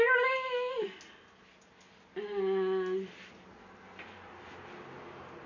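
A cat gives one long, drawn-out meow of about a second, just after a sharp click. A couple of seconds later a woman hums a short low note.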